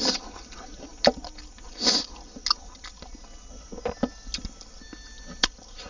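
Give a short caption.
A person eating pork ribs and rice by hand, with wet chewing and lip smacks making many short, sharp clicks.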